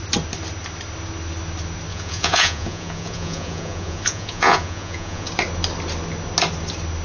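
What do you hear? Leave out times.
Knife cutting raw chicken into chunks on a plastic cutting board.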